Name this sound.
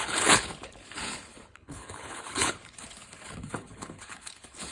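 packing paper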